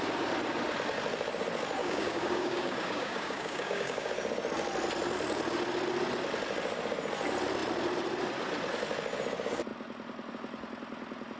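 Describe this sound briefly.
Diesel tractor engines running hard with a steady clatter.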